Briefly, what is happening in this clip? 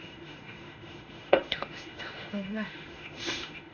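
Metal rolling pin rolling out dough on a round board: a low rubbing with a handful of sharp clacks as the pin knocks against the board.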